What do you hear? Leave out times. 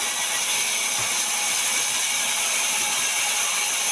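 Sawmill's vertical band saw running and cutting wood as a log and slabs are fed through the blade, a steady, high-pitched noise.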